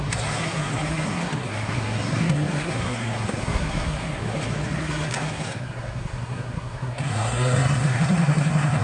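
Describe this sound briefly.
Toyota 100-series LandCruiser V8 engine running under load as the bogged vehicle tries to drive out of soft sand, stuck to the diff and chassis rails.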